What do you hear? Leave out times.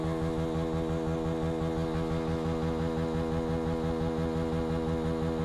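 Dirt bike engine revved up in neutral and held at a steady high speed.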